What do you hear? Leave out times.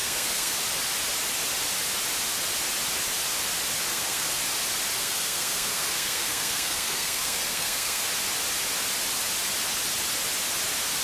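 Loud, steady static hiss like white noise, heaviest in the high range, unchanging throughout with no voice coming through it.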